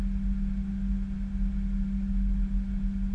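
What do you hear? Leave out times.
Airliner cockpit noise as the aircraft rolls down the runway: a steady low rumble with a constant hum, holding the same level and pitch throughout.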